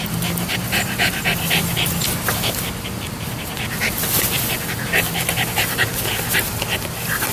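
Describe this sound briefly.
Small dog panting while chewing a rubber bone toy, with short, irregular clicks and rustles of dry grass.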